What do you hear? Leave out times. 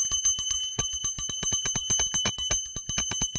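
A small puja hand bell rung rapidly and continuously during the worship rite.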